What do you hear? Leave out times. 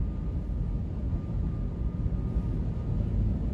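Car cruising on a highway, heard from inside the cabin: a steady low rumble of road and wind noise, with a faint thin high tone over it.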